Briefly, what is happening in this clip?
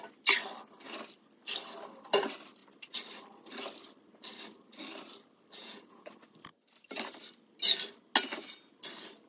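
A measuring cup clinking and scraping against a stainless steel bowl as soaked black beans are scooped into a metal strainer.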